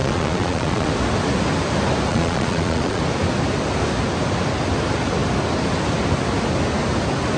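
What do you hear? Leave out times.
Wenatchee River rushing through whitewater rapids, high with spring runoff: a steady, loud rush of water.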